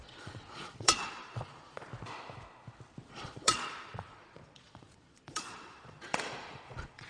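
Badminton racket strings striking a shuttlecock three times, about two and a half seconds apart, each a sharp crack with a short ringing ping, as overhead reverse (sliced) drop shots are played. Lighter footstep thuds on the court floor between the hits.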